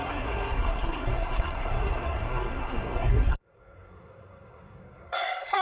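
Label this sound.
diesel locomotive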